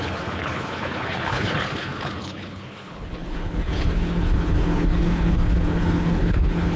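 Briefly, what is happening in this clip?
Fishing boat's outboard motor running steadily at speed across open water, its hum mixed with the rush of wind and water.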